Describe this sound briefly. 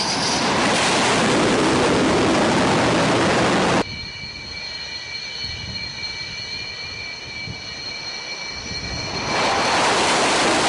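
Su-33 carrier fighter jet engines.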